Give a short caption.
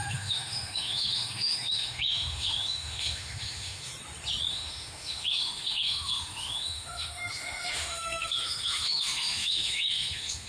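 A busy chorus of songbirds: many short, quick, falling chirps with scattered lower calls, over a steady faint high whine.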